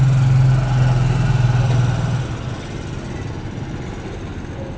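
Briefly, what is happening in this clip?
Steady low traffic rumble.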